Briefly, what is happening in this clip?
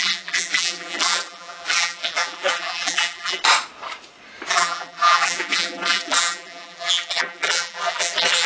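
A fingerboard (a finger-sized skateboard) ridden over tabletop ramps and ledges: sharp clacks from the deck popping and landing, with its little wheels rolling and grinding in between. The clacks come in quick runs.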